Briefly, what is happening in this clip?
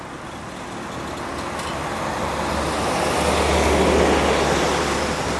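A motor vehicle passing on a nearby road.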